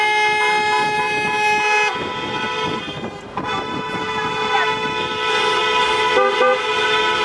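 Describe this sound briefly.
Several car horns honking together in long, overlapping blasts at different pitches.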